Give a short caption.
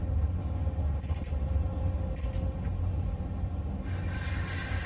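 Daiwa Seaborg 800MJ Megatwin electric fishing reel being worked by hand.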